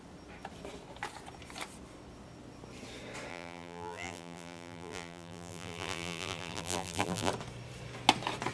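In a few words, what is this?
cat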